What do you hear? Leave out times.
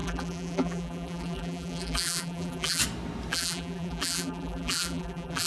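Hand wire brush scrubbed back and forth over a freshly cut key clamped in a bench vise, brushing off the cutting burrs.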